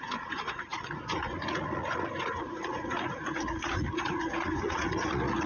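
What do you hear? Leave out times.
A small engine running with a fast, rattling tick.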